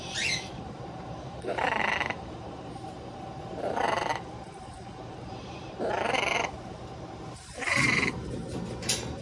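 A severe macaw giving a series of about five short, raspy calls, one every second or two.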